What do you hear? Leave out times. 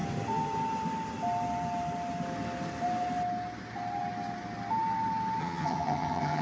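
KRL Commuterline electric train running along the platform and slowing to a stop, a dense steady rumble of wheels and motors. Over it, a slow tune of held notes steps up and down and carries on after the train has stopped.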